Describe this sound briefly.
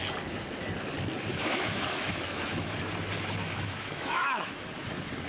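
Sportfishing boat's engines running astern, with propeller wash churning the water and wind buffeting the microphone.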